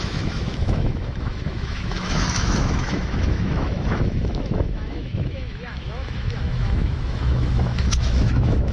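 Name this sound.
wind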